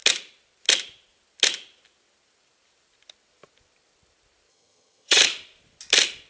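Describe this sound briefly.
KWA KMP9R gas-blowback airsoft submachine gun fired one shot at a time, about twenty sharp cracks in three strings with short pauses between.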